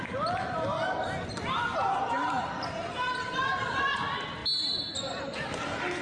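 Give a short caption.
A basketball bouncing on a hardwood gym floor, with shouting voices from players and the sideline echoing in a large hall.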